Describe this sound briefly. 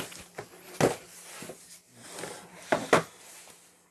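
Cardboard packaging being handled: the boxed gimbal is lifted out of a cardboard shipping carton and set down on a desk.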